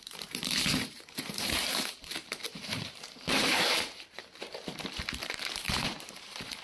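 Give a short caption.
Clear packing tape and plastic wrap being peeled and torn by hand off a cardboard parcel.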